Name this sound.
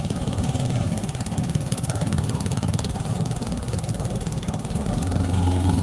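lawn mower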